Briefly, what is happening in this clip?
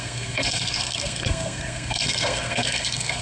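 Small fan handled by hand, giving faint, irregular ticks and clicks over a low steady hum; the owner dislikes the noise it makes.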